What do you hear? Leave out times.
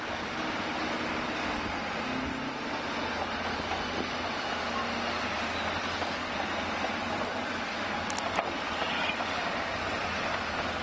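Cat D9R crawler bulldozer's diesel engine running under load as it pushes stumps and slash, its pitch rising briefly several times as the engine revs.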